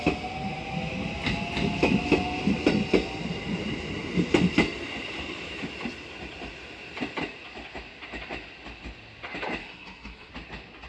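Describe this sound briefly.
A train running along the line.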